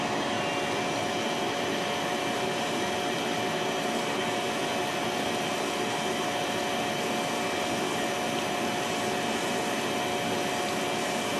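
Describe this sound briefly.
Cam grinding machine running steadily, its grinding wheel regrinding the fuel pump lobe of a GM L8T camshaft with coolant pouring over it: a steady machine whine with several held tones over a hiss.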